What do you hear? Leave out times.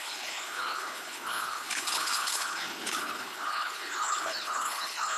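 Distant children's voices calling and chattering, mixed with bird calls.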